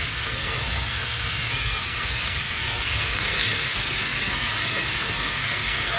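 Rotary tattoo pen running steadily while tattooing a scalp: a faint even motor whine under a steady hiss and low rumble.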